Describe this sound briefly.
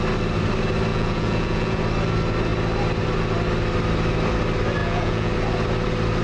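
A loud, steady mechanical hum of running engines or motors, with several low steady tones that do not change.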